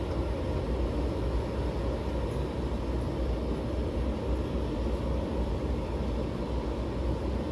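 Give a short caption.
Steady mechanical and air noise of a running Trane 90-ton rooftop unit heard at its open access door.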